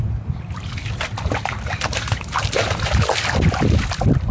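Bare feet running and splashing through shallow rainwater on a flooded sidewalk: a string of quick splashes, faint at first and louder and closer together from about halfway in.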